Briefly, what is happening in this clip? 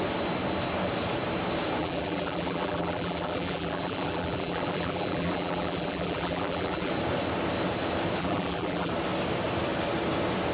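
Cab of a British Rail Class 47 diesel locomotive under way: the twin-bank V12 Sulzer engine's steady drone mixed with wheel and running noise, with a thin high whine running through it.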